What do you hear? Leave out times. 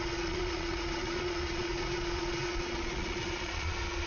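Makita 700C router spindle on a CNC machine running at a steady pitch during a hole-boring cut, with the cutter working through the sheet. The whine holds constant with no change in speed.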